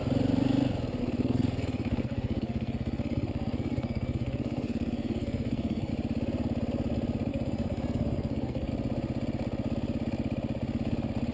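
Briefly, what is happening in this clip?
Off-road dirt bike engine running steadily as it is ridden along a trail.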